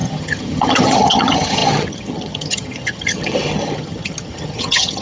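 Diesel slowly poured through a plastic funnel into an inline fuel filter to pre-fill its cartridges: faint wet trickling and squishing with small clicks from handling, loudest between about one and two seconds in.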